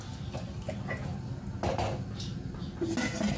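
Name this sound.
pot lid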